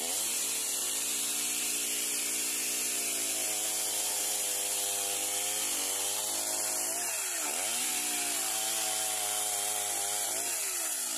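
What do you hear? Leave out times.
Two-stroke chainsaw running at high revs while rip-cutting a log lengthwise into beams.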